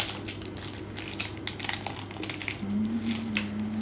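A knife cutting through the crispy top crust of a freshly baked honey-cake sheet: a run of small, irregular crunching crackles.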